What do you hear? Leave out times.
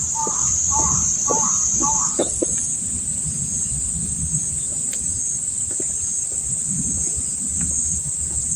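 Steady high-pitched chorus of summer insects over low outdoor rumble.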